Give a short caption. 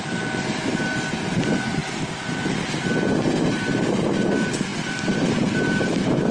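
Mobile boat travel lift driving with a sailboat in its slings.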